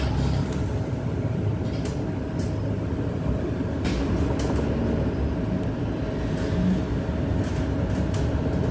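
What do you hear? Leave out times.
Interior sound of a moving city bus: engine and road noise with rattling and clicking of the bodywork and fittings.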